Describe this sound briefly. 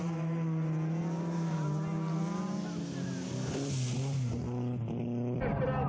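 Engines of several bilcross race cars being revved hard, their pitch rising and falling as the drivers accelerate and shift.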